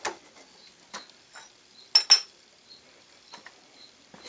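Sharp metal clinks and knocks as a freshly milled aluminum vise casting is handled and lifted out of a steel milling-machine vise. The loudest is a quick pair of clinks about two seconds in.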